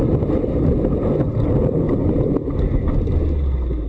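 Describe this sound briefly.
Car engine running with a dense rumble of snow striking the car as it ploughs off the road into deep snow.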